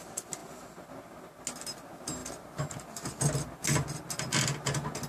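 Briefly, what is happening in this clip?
Scattered small clicks and light metallic rattles of a caliper being handled and set against the printer's X-axis parts.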